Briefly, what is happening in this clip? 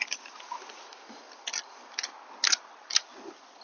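Rope handled against a horse's body: a handful of sharp, short clicks over a faint hiss.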